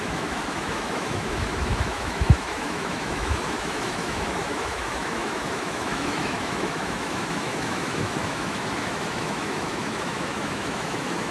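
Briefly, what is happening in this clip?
Mountain creek water running over rocks: a steady rushing.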